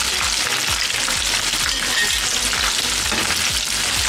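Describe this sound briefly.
Hot oil sizzling and bubbling steadily around batter-coated chicken wings deep-frying in a pan, the wings golden and done, with a few sharp clicks of metal tongs as pieces are lifted out of the oil.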